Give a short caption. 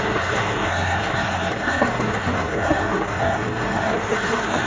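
Power drive turning a geared pipe threader as it cuts three-inch pipe threads, running steadily, with a few small clicks.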